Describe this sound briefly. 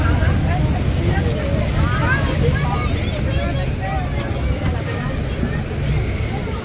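A moored tour boat's engine running at idle, a steady low rumble, under the chatter of passengers nearby.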